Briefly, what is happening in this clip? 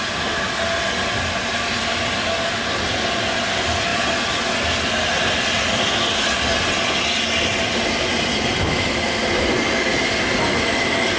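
Goods train of old wooden wagons and a brake van rolling past, its steel wheels squealing in long held tones over a steady rumble.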